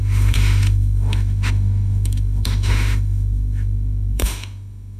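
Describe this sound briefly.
A few small, sharp clicks from the metal height stops on the fence of a Festool Domino XL DF 700 joiner as they are pressed and set by hand.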